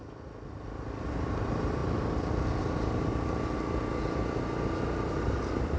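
Vehicle engine and road noise while driving along a city street, growing louder about a second in and then holding steady.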